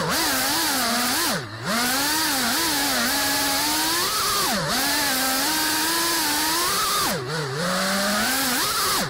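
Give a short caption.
Cinelog 35 cinewhoop FPV quadcopter's brushless motors and propellers in flight, a loud buzzing whine whose pitch keeps rising and falling with the throttle.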